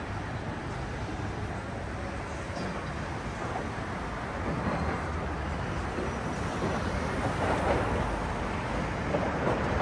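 City street traffic: cars on a multi-lane boulevard making a steady rush of engine and tyre noise, which grows louder about four and a half seconds in.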